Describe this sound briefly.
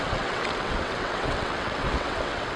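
Blizzard wind blowing hard and steadily, with gusts buffeting the microphone in repeated low thumps.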